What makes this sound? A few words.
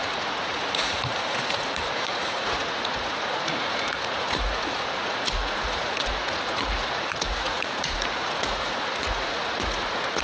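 shovel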